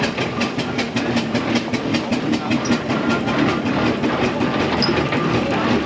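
Steam traction engine running, its engine beating in a quick, even rhythm of about five or six beats a second.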